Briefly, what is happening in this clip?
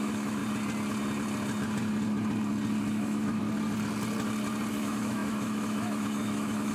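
Snowmobile engine idling steadily close by.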